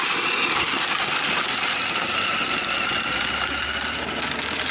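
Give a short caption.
Battery-powered children's ride-on quad running over dirt: a faint electric motor whine over the grinding of its plastic wheels, with steady outdoor noise.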